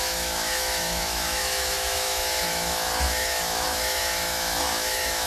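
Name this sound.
dog clippers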